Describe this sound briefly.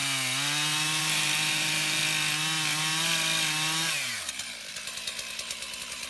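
Stihl 441 Magnum two-stroke chainsaw with a 36-inch bar cutting tree stumps.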